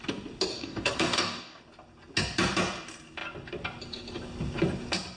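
Steel punch and hammer driving a split ring onto the axle shaft of a Honda HRR216 mower transmission: a run of sharp metal taps and clicks at uneven intervals. A sharp click near the end is the ring snapping into place.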